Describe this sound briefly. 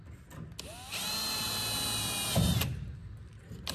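Cordless drill boring holes up through a car body panel for Dzus fasteners.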